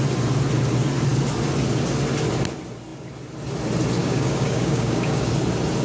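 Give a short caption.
Steady rush of water and pump hum from a saltwater aquarium holding system, with a constant low hum under the noise.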